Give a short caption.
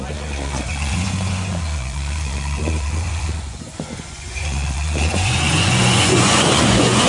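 Off-road vehicle engine running steadily under load.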